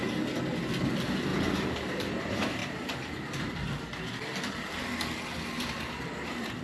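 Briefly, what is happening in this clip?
Slot car track-cleaning truck running laps on the track, its cleaning pad dragging along the track surface: a steady running noise with a few light clicks along the way.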